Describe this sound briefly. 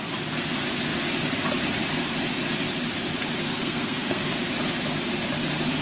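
Shaved ribeye sizzling steadily on a hot flat-top griddle.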